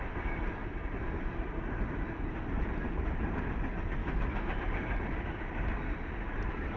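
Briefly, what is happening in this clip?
Empty coal hopper cars of a Union Pacific coal train rolling past at speed: a loud, steady rumble and rattle of steel wheels on the rails.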